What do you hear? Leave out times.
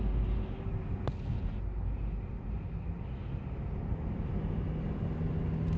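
Car driving on a paved road, heard from inside the cabin: a steady low rumble of engine and tyres.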